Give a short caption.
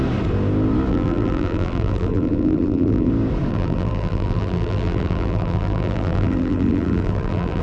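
Single-cylinder four-stroke dirt bike engine running close up while riding.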